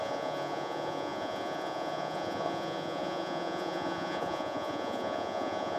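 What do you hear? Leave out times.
Opel Astra OPC rally car's engine heard from inside the cabin, revving hard and climbing and dropping in pitch through the gear changes, over road and gravel noise, with a couple of sharp knocks from the car.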